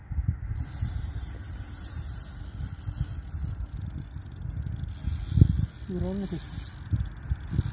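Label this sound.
fishing reel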